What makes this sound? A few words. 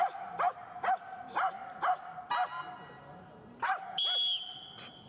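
dog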